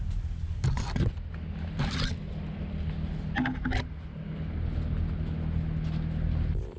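Leaves and branches brushing and scraping against the camera in three short bursts as the horse walks beneath low jungle canopy. Under them runs a steady low hum that cuts off suddenly near the end.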